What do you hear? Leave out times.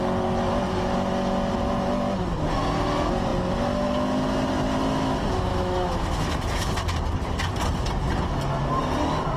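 A competition car's engine heard from inside the stripped cabin, its pitch rising and falling repeatedly as it is revved hard and shifted through the gears. Several times there are stretches of crackling rattle as gravel and stones strike the underside of the car.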